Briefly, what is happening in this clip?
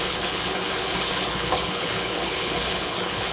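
Raw rice frying in oil with onion, green chillies and garlic and ginger paste, sizzling steadily as it is stirred in the pan.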